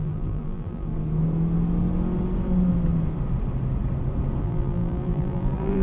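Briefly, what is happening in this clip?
In-cabin sound of a stock 2012 Mitsubishi Lancer ES's four-cylinder engine lapping a racetrack. The engine note holds steady through the corners.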